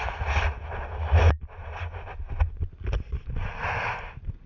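Wind buffeting the camera's microphone: a heavy low rumble with gusts of hiss, the first cutting off suddenly about one and a half seconds in and another near four seconds, and short knocks from handling or footsteps.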